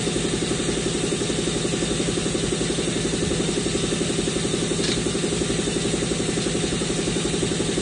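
A machine running steadily at idle: an even, engine-like hum with a fast, regular pulse that does not change.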